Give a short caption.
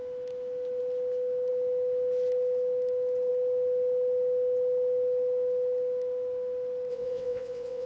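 Steady sine-wave test tone, about 500 Hz, played through the amplifier during a spring reverb test.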